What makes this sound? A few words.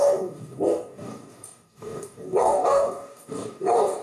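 dog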